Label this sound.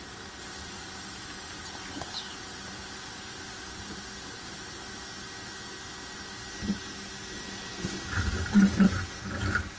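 3D printer fan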